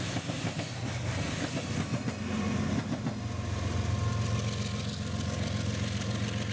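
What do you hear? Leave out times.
Freight cars rolling past with a clickety-clack of wheels over the rails.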